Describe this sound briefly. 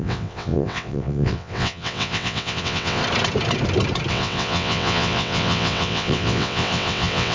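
Dennis motor mower's single-cylinder side-valve air-cooled petrol engine being started.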